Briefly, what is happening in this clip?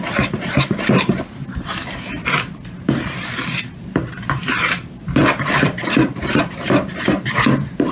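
A spoon stirring flour and water into a soft, sticky dough in a plastic bowl, scraping against the bowl in irregular strokes.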